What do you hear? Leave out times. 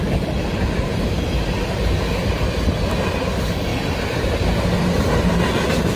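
Cars of a CN freight train rolling past close by: a steady rumble of steel wheels on the rails, with the clickety-clack of wheels over rail joints.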